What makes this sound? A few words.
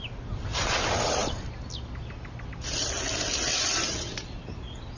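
pouring grain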